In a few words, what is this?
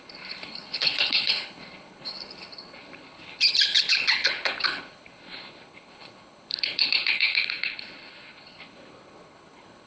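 dog claws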